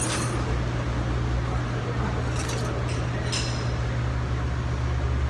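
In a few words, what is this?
machinery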